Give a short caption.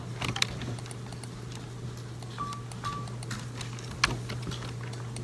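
Typing on a computer keyboard: scattered key clicks over a steady low hum.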